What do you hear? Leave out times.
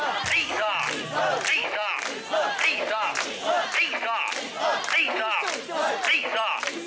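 Crowd of mikoshi bearers chanting a rhythmic call in unison, repeated over and over without a break as they carry the portable shrine.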